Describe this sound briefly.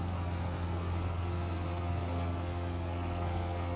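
Single-engine piston light aircraft's engine and propeller running steadily in flight, a constant low drone with a steady hum above it, heard inside the cabin.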